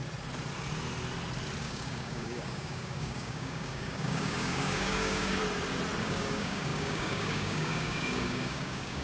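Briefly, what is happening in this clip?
City street traffic: cars and motorcycles passing on a road.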